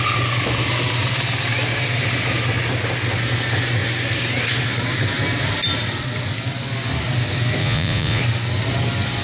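Steady low hum and hiss of an outdoor building site, with two sharp metallic clinks about five and six seconds in, the kind a mason's tool makes striking concrete block or steel.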